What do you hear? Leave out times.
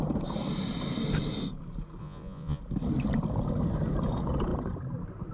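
Scuba diver breathing through a regulator underwater.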